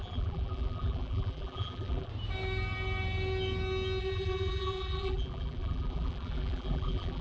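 Low, steady rumble of heavy construction machinery engines, with a vehicle horn that cuts off just as the clip begins and sounds again, held for about three seconds, in the middle.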